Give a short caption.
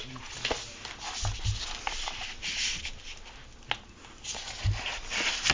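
A book being handled close to the microphone: cover and pages rustling, with many small clicks and taps.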